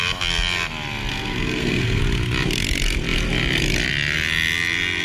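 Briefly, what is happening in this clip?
Mini dirt bike engine under race load on a motocross track. It revs up and drops back over and over as the rider works the throttle and gears through the turns.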